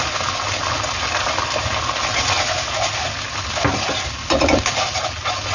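Garlic, chili and tomato ketchup sizzling in hot oil in a nonstick wok, a steady hiss. About four seconds in, a spatula stirs and scrapes through the sauce with a few short knocks against the pan.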